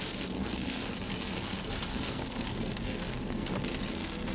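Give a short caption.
Heavy rain pattering on a moving car's windshield and roof, heard from inside the car over a steady low hum from the vehicle.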